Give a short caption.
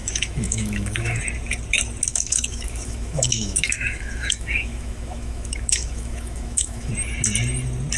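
A person chewing a mouthful of a crispy chicken wrap: irregular wet smacks and sharp crackly clicks, with a few brief low hums in between.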